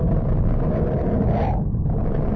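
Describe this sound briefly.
Space sound presented as the sound of Mercury: radio-wave signals converted into audio, heard as a deep, steady rumble.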